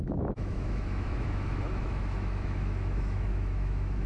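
A motor running steadily with a low hum, starting abruptly about half a second in and cutting off suddenly at the end, after a moment of rustling from handling the catch.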